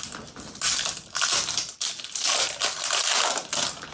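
Pokémon trading cards being handled and shuffled in the hands, making several short crinkly rustles.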